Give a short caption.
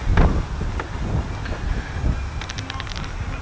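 Wind rumbling on a handheld camera's microphone while walking outdoors, with scattered low knocks of footsteps and handling.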